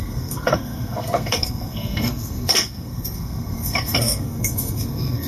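Kitchen clinks and taps: a small spoon and seasoning jars being handled and set down on the counter, about a dozen sharp clicks scattered through, over a steady low rumble.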